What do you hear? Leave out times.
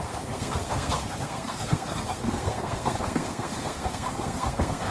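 Steady rush of air and running noise from a steam-hauled train at speed, heard through an open carriage window, with the USATC S160 2-8-0 steam locomotive working at the head of the train.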